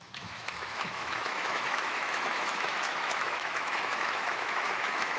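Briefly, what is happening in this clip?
Audience applauding.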